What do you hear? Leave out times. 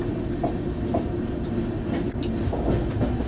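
Rajdhani Express passenger coach running along the track, heard from inside the carriage: a steady rumble with a few sharp clicks of the wheels over rail joints.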